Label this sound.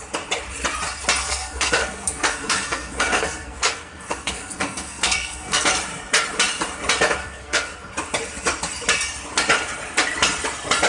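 train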